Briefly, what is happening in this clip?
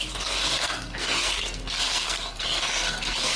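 Clam shells clinking and clattering against one another and the metal pan as they are handled, a dense run of small hard clicks over a hiss.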